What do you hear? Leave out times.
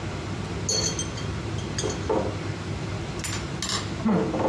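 Kitchen utensils clinking against pots and dishes.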